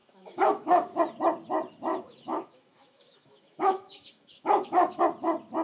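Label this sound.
dog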